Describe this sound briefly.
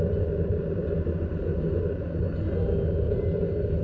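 Diesel locomotives of a Portland and Western freight train running toward the listener, a steady low engine rumble that grows slightly louder as the train draws near.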